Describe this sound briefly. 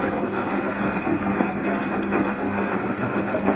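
Daewoo DWD-FT1013 front-loading washing machine during a drum-clean cycle: the motor turns the drum, a steady whirring hum with water sloshing inside.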